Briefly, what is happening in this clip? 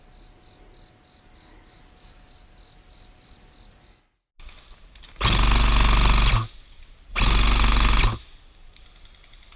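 Low outdoor background with faint, regular ticking.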